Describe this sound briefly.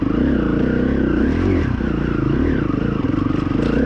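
Enduro dirt bike engine revving up and down without pause as the throttle is worked on a hill climb, with occasional clatter.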